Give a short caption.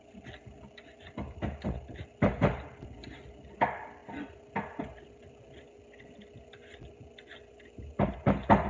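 Kitchen knife working by hand over a bowl, with quick clusters of clicks and scrapes as the blade cuts and knocks against it, three bursts in all. A faint steady hum underneath.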